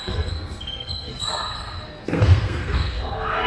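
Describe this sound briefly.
Handball bouncing on a sports-hall floor amid players' footsteps.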